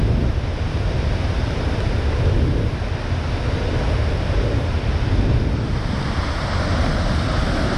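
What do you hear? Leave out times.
Sgwd yr Eira waterfall in heavy flood, a loud, steady rush of falling water, with wind buffeting the microphone.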